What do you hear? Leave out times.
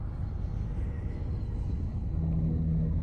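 Low rumble of a motor vehicle's engine.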